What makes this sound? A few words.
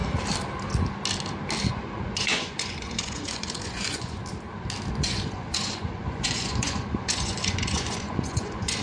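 cowrie shells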